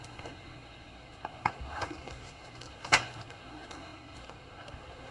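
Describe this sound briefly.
Handling of a metal tin and trays of Faber-Castell Polychromos colour pencils.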